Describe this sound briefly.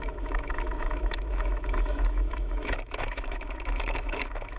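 Continuous travel noise from a GoPro riding fast along a dirt trail: a heavy low rumble of wind and jolting, a steady mechanical drone, and frequent small rattles and clicks from the rough ground.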